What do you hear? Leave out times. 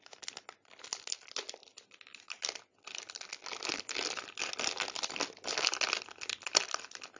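Clear plastic piping bag crinkling and tearing as it is peeled off orange slime.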